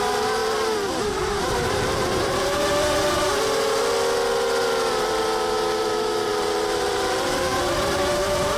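FPV miniquad's brushless motors and propellers whining, heard close from the quad's own camera. The pitch sags as the throttle drops about half a second in and again near the end, then climbs back up.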